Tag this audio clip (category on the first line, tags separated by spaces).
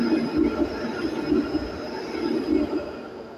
Sound effects > Vehicles
tram tramway transportation vehicle